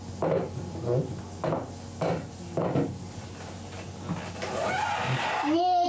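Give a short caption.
A run of light clicks and knocks at uneven intervals.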